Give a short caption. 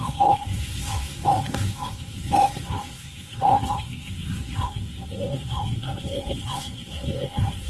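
Greater painted-snipe calls.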